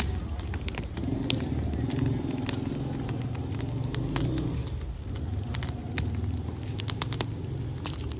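Open wood fire burning, with sharp crackles and pops scattered over a steady low rumble.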